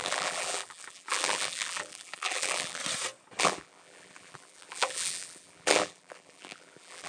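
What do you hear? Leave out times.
Deep, dry snow crunching and packing down in irregular bursts as a person wades and pushes through it: a dozen or so uneven steps and shoves, some long and some short and sharp.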